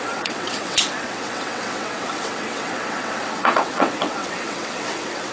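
Sharp clicks of a Spyderco folding knife being handled: two clicks about half a second apart, then a quick cluster of four clicks and clacks about three and a half seconds in, as the blade is closed and knives are set down on a wooden table.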